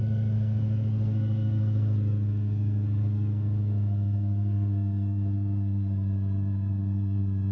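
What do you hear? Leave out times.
Dodge Challenger SRT Hellcat's supercharged 6.2-litre HEMI V8 running at a steady idle.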